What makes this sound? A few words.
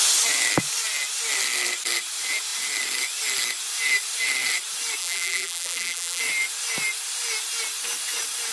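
angle grinder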